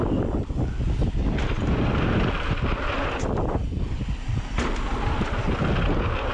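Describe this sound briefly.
Wind rushing over the microphone of a camera on a mountain bike descending a dirt trail, mixed with tyre noise on loose dirt and frequent short knocks and rattles from the bike over bumps.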